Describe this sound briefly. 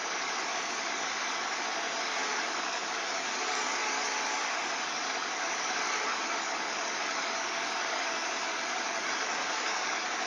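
Truck-mounted hydraulic crane's engine running steadily to drive the boom, a loud constant mechanical noise with a faint steady whine in it.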